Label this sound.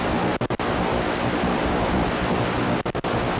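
noise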